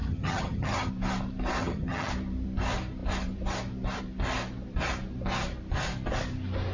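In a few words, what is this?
paintbrush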